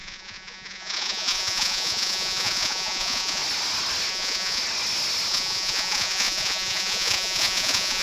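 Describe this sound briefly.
Strong gusting wind of about 45 mph blowing hail, buffeting the microphone as a loud, steady rush of noise.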